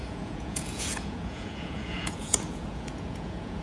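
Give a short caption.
Basketball trading cards being handled: a few light clicks and short sliding swishes of cards against each other.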